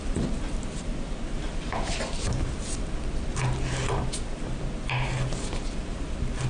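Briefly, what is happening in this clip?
Kitchen knife slicing and chopping tomatoes on a wooden cutting board: a run of irregular soft cuts, with the blade tapping the board, and a few sharper, louder knocks among them.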